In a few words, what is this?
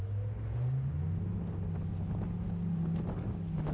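outboard motor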